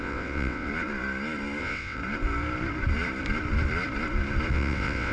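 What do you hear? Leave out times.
Onboard sound of a ČZ two-stroke motocross motorcycle at race pace, the engine revving up and falling back again and again through the gears and corners, with wind rushing over the microphone and the bike knocking over bumps in the dirt track.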